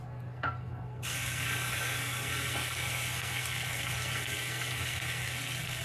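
Hot oil poured over raw shallots, garlic, chilli and sugar in a bowl, sizzling suddenly from about a second in and slowly easing off. Two light knocks come just before, and a steady low hum runs underneath.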